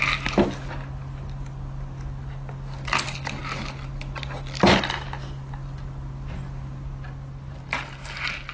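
A few sharp knocks and clatters over a steady low hum, the loudest about five seconds in.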